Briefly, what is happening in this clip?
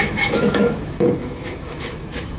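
Pieces of painted wood being handled on a wooden workbench: a broken-off strip is lifted and set down, with scattered knocks and scraping.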